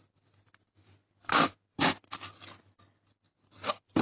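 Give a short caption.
Cardboard box and a circuit board being handled: sharp scrapes and rustles of cardboard.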